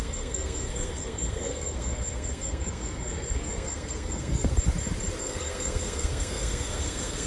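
Steady low rumble of outdoor background noise, swelling briefly about four and a half seconds in.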